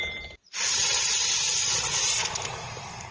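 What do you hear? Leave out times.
A metal tool clinks a few times against a hot, freshly cast metal cup in casting sand.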